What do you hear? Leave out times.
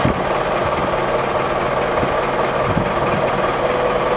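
Steady car engine and road noise with a low hum, and two faint knocks.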